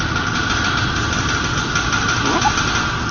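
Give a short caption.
Boston terrier puppy whimpering.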